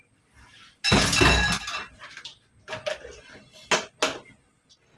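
A ceramic plate clattering against other dishes and pans, with a bright ringing, about a second in. Then a few sharp clicks as the lid of a plastic food container is pressed shut.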